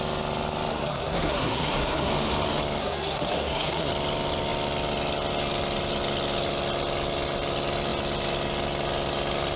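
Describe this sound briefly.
Utva 66 light aircraft's piston engine and propeller droning, heard from inside the cabin with the door open.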